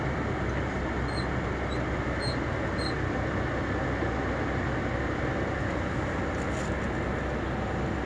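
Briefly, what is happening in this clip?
Steady running noise of an intercity bus heard from inside the passenger cabin: engine and road noise from the moving coach.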